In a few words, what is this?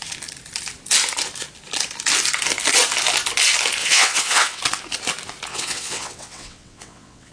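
foil wrapper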